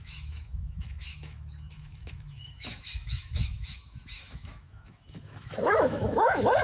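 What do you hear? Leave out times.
Small birds chirping in quick repeated runs.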